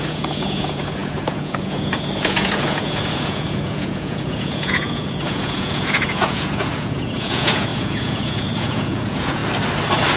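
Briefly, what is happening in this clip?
Insects chirping in a steady high trill that stops and starts, over a low steady hum. Scattered taps and rustles come through it.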